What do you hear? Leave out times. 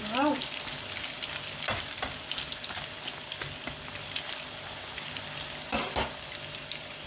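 Breaded croquettes deep-frying in a pan of hot oil: a steady, dense sizzle.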